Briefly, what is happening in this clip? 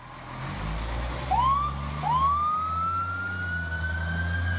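Fire engine's diesel engine running steadily.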